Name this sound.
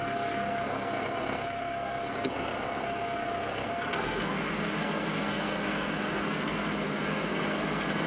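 tractor engine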